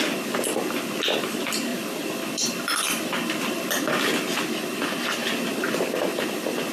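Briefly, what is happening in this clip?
A metal spoon clicking and scraping against a plastic tub while blueberries are scooped out and eaten, with soft chewing.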